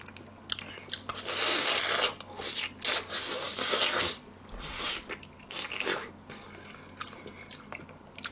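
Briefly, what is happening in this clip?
A person biting and chewing meat off pork spine bones from gamjatang (pork spine stew), eaten by hand. The chewing comes in irregular bursts.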